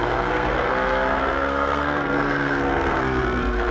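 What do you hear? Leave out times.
Sport motorcycle engine running hard at high revs, heard from onboard the bike.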